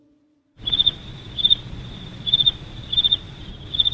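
A cricket chirping: short pulsed chirps at one steady high pitch, about one every three-quarters of a second, starting about a second in over a faint outdoor hiss.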